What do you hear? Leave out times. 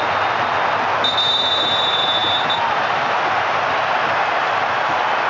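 Stadium crowd noise, a steady din of many voices. Whistle blasts cut through it.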